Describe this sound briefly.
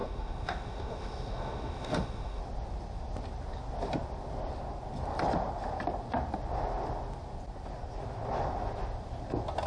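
Rubber seal strip and plastic cowl cover being pulled off a car's engine-bay firewall by hand: scattered clicks and rustling.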